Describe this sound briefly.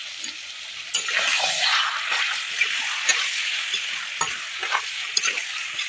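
Pork sizzling in hot oil in a black wok.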